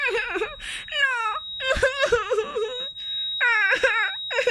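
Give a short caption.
A child's high-pitched voice wailing and sobbing in a string of falling cries, acting out grief.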